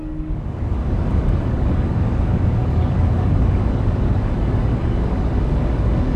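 Street traffic: cars driving past on a town street, a steady wash of engine and tyre noise.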